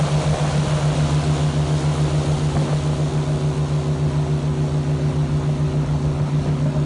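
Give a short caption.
Airboat's engine and air propeller running loud and steady at speed.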